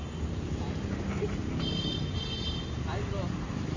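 A motorcycle engine running steadily, a low rumble. About halfway through come two short high-pitched beeps, half a second apart.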